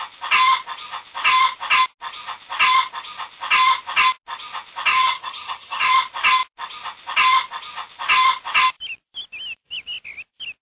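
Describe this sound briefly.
Chickens clucking in quick, repeated calls.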